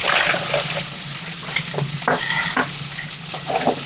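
Black pudding and bacon frying in a pan with a faint, steady sizzle, while a wooden spatula stirs and knocks against the pan a few times with sharp taps.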